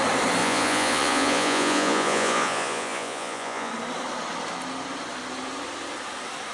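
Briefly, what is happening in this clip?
A motor vehicle driving past.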